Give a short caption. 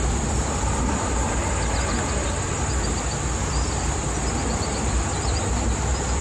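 Outdoor ambience: a steady low wind rumble on the microphone, scattered short bird chirps and a steady high insect drone.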